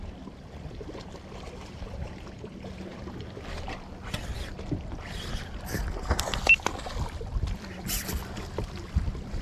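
Water lapping around a fishing kayak, with handling rustles and clicks from rod and reel. In the second half come several brief hissing bursts as a small snook is played on the line.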